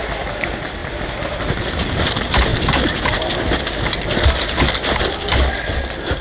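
Running footsteps crunching and rustling through dry fallen leaves, with irregular thuds and clicks, louder from about two seconds in.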